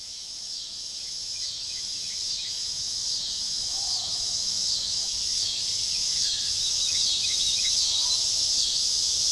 Disc Golf Course, Mississinewa Lake State Recreation Area, Peru, IN, USA - Cicadas at Mississinewa Lake
Sounds heard at the disc golf course, Mississinewa Lake State Recreation Area, Peru, IN 46970, USA. Part of an Indiana Arts in the Parks Soundscape workshop sponsored by the Indiana Arts Commission and the Indiana Department of Natural Resources. #WLD 2020
Indiana, United States of America